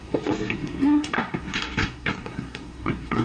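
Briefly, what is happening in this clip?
Rapid clicking and tapping of small hard plastic makeup cases, lids and tools handled on a desk.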